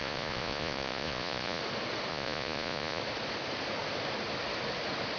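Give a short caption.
Mountain river rushing steadily through a whitewater cascade between boulders.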